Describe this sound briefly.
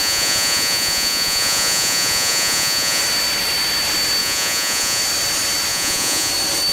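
Rolls-Royce Conway turbofan engines of a Handley Page Victor K2 running on a stationary ground run: a very loud, steady jet noise with a high, steady whine over it.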